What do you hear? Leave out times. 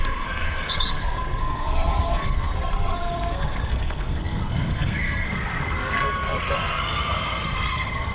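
Distant voices of spectators and players, several calling and talking over one another with no words made out, over a steady low background noise of an open field.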